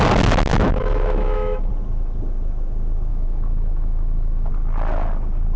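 Car collision recorded by a dashcam: a burst of crash noise with a car horn sounding for the first couple of seconds. Then a steady low engine rumble, with a brief swell of noise about five seconds in.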